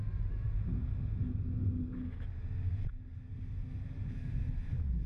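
Jet ski running at speed, a steady engine drone under heavy wind buffeting on the microphone and the rush of spray and water against the hull. The level dips briefly a little past the middle.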